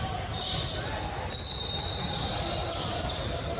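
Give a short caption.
Basketball gym ambience: balls bouncing on the hardwood floor and voices echoing around a large hall.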